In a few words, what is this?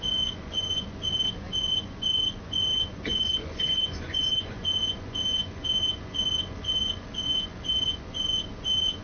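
door alarm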